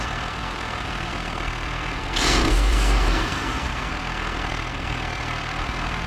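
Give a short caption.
Small gas engine of a Woodland Mills HM126 band sawmill running steadily at idle.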